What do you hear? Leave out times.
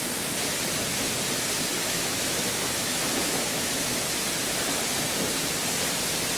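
Waterfall plunging into a rock gorge pool: a loud, steady rush of water.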